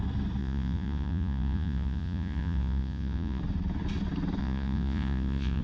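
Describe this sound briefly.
Helicopter hovering overhead on a longline lift, its rotor and turbine giving a steady fast low beat.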